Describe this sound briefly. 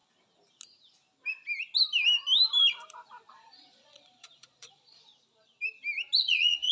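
Oriental magpie-robin (kacer) singing.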